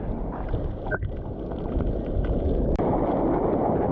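Water rushing and sloshing over a GoPro at water level as a bodyboarder paddles and kicks with fins, a dense muffled wash. About three seconds in the sound drops out for an instant, then comes back as livelier splashing at the surface.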